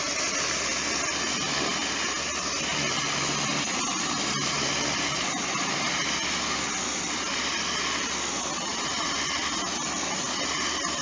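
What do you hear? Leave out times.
Kärcher high-pressure washer running steadily, its jet spraying water against a concrete wall.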